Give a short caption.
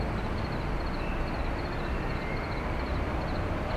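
Outdoor night street ambience.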